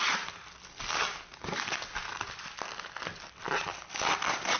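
Bubble wrap and plastic packaging being handled and pulled open, crinkling and rustling in irregular bursts.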